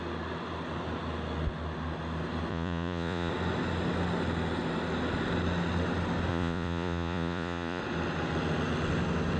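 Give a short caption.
Kubota tractor's diesel engine running steadily under load while it ploughs through a flooded paddy, with water and mud splashing around the wheels.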